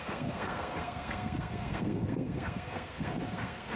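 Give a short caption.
Steam tank locomotives working at low speed: a rhythm of exhaust beats and wheel clicks over a steady hiss of steam from the cylinder drain cocks.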